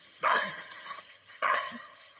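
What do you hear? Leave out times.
A dog barking, about six short sharp barks at uneven intervals.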